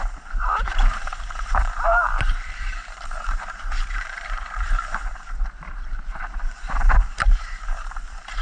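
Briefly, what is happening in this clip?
Skis sliding and scraping over groomed snow: a steady hiss with a low rumble of wind on the microphone, broken by several sharp knocks.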